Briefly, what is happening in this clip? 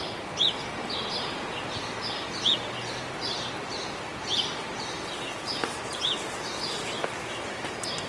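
Small birds chirping.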